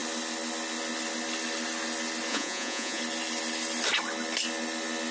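PrimeWeld Cut60 plasma cutter rig running with a steady hiss over a low hum, with two sharp clanks about four and four and a half seconds in.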